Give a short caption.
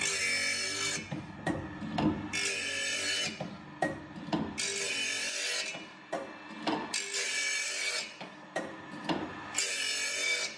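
Diamond grinding wheel of an OSW-5M saw-sharpening machine grinding the teeth of a carbide-tipped circular saw blade one after another.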